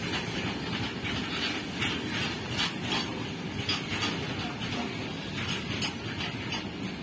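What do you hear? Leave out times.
Freight train of open-top goods wagons rolling past, a steady rumble of wheels on rail with a quick, uneven run of sharp clicks as the wheels cross rail joints.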